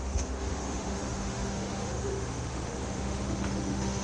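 Steady low mechanical hum with a few faint clicks.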